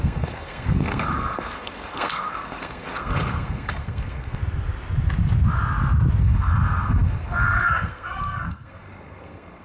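A bird calling several times in short separate calls, the last ones coming closer together, over a low rumbling noise; the sound drops away about eight and a half seconds in.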